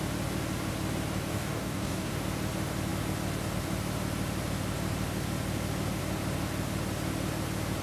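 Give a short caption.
Sabinal River floodwater rushing over a low-water road crossing, a steady, even roar with a steady low hum underneath.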